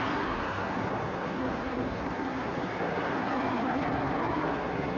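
Road traffic passing close by: a van and then a car drive past, their engine and tyre noise swelling once at the start and again about three and a half seconds in over a steady hum of city traffic.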